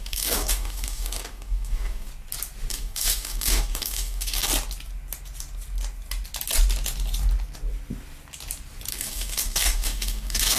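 Foil wrapper of a Donruss Optic football retail card pack being torn open and peeled back by hand, crinkling in irregular bursts.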